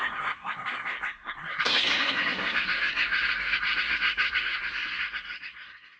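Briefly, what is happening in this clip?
A run of animal and bird calls.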